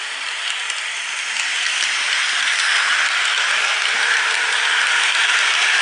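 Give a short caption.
Märklin model train running along its track, with the noise of its wheels on the rails and its motor.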